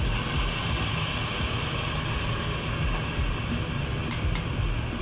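Soy-based sauce sizzling steadily as it is poured into a hot pan of browned chicken drumsticks, with a couple of light clinks from the glass bowl about four seconds in.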